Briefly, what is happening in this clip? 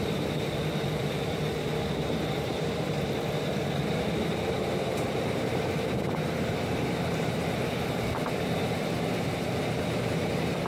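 KiHa 205 diesel railcar's engine running under power as the railcar pulls away, its note rising and growing louder as it gathers speed.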